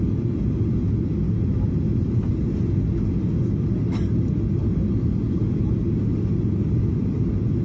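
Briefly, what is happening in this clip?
Steady low rumble of an airliner's engines and rushing air, heard inside the passenger cabin during the descent to land.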